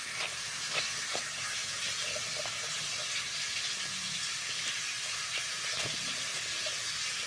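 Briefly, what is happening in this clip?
Steady hiss with a few soft clicks and rustles as a paper wax strip is handled and pressed onto the skin of the armpit.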